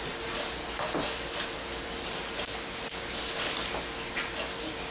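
Hands working soft soap clay on a silicone mat: a few light, irregular clicks and taps over a faint steady hum.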